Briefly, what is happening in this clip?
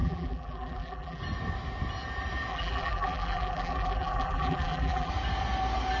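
CN freight train's diesel locomotives passing, a low engine rumble with steady high tones over it, growing louder as the locomotives come by.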